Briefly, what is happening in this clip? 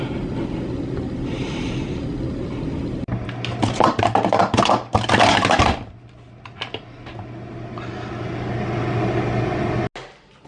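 Plastic speed-stacking cups clattering as they are rapidly stacked and unstacked on a mat.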